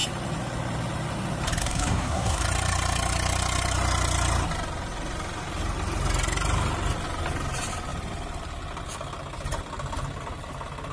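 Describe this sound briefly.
Diesel engines of a Swaraj 744 FE tractor, a three-cylinder 3136 cc diesel, and a JCB backhoe loader running at low revs close by. The engine note shifts several times, with a few short knocks.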